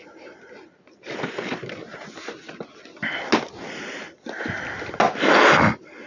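VHS tapes in cardboard sleeves being handled and set down on a wooden table: rustling, with two sharp knocks from about three and a half seconds in. A louder rushing burst comes near the end.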